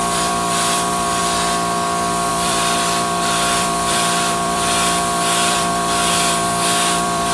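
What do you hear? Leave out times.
Airbrush spraying paint onto a T-shirt.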